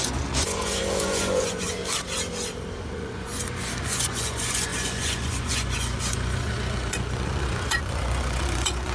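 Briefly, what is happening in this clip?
Short scraping strokes of a metal-toothed fish scaler on a fish's skin over a steady low motor rumble.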